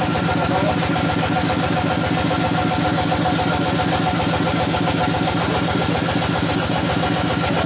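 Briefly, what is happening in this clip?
Bandsaw sawmill's engine running steadily at idle, with a fast, even pulse.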